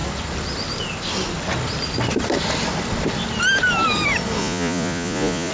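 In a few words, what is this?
kitten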